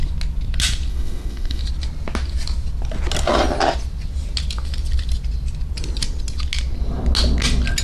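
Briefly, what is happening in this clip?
Small plastic parts clicking and snapping as they are pressed onto a Majorette Tune Ups die-cast toy car, with rustling from handling the car.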